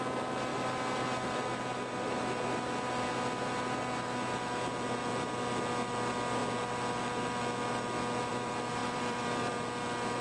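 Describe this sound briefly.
Motor and propeller of an FPV flying wing heard from on board in flight: a steady, even hum over a rush of air.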